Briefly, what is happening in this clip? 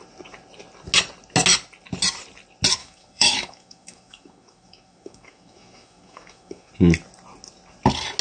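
Eating sounds of a person spooning food from a metal bowl and chewing.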